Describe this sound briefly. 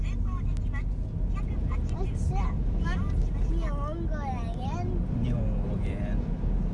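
Steady low rumble of a car driving, tyre and engine noise heard inside the cabin.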